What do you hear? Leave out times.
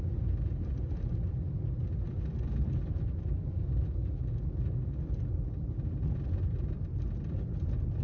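Nissan March (Micra) driving, heard from inside the cabin: a steady low rumble of engine and road noise that barely changes.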